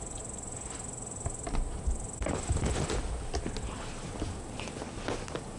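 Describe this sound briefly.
Two cats, a red tabby-and-white and a red Abyssinian, play-fighting on a rug.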